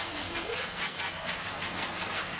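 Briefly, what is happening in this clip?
Pet grooming blower dryer blowing air through its corrugated hose onto a freshly bathed cat's fur: a steady rush of air over a low motor hum.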